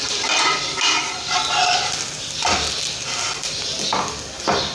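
A metal slotted spatula scrapes and taps against a nonstick frying pan several times, pressing a sandwich down as it toasts. Faint sizzling of ghee runs underneath.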